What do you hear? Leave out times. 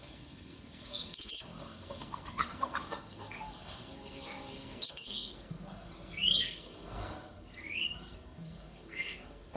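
Sogon sunbird calling.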